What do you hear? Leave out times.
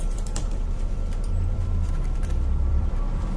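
Gloved hands handling and pressing a Realme C3 phone's metal mid-frame on a silicone mat.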